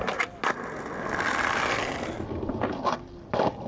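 Skateboard rolling on a running-track surface, with four sharp clacks of the board in two pairs, one pair about half a second in and the other after three seconds, as the back foot scoops the tail to spin the deck in shove-it practice.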